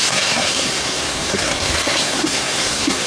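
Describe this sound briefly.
A canoe paddle stroke.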